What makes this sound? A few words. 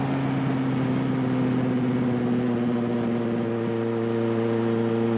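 engine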